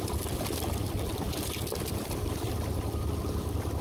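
Boat motor running slowly at idle, a steady low rumble, as the boat creeps along a trotline, with scattered light ticks over it.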